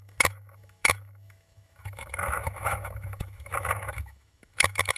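Paintball marker firing sharp single shots at the start, about half a second in and about a second in, then a quick burst of three or four shots near the end.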